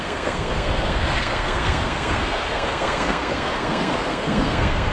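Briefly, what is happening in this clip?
Rushing, splashing river water in a shallow rapid around a kayak, with the splash of paddle strokes.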